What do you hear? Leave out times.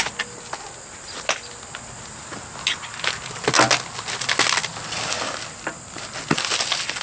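Packaging on a new tractor auger being torn and crumpled by hand: scattered crackles and clicks.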